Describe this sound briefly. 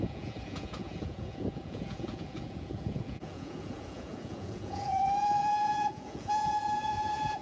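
Narrow-gauge railway carriages running along the track with a steady rumble and rattle.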